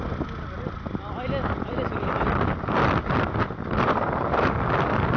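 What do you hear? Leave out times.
Wind buffeting the phone's microphone on a moving motorcycle, over the engine and road noise.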